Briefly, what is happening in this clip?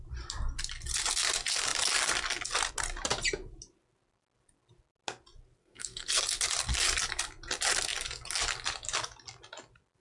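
Trading cards being handled by hand: chrome cards slid, gathered and squared into a stack, heard as two spells of papery rustling and light clicks with a pause between.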